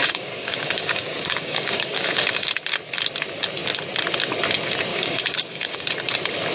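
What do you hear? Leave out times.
Single-burner gas stove (SOTO ST-301) hissing steadily under a pot of simmering motsu-nabe broth.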